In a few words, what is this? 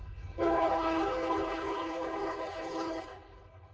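train horn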